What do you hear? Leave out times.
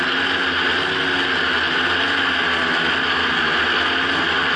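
Quadcopter's electric motors and propellers buzzing steadily while hovering.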